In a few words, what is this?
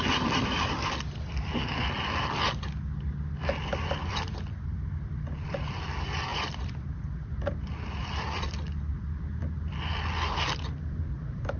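fishing reel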